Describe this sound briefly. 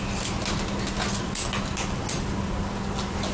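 Fir branches being cut into sprigs with hand shears and laid in a metal tray.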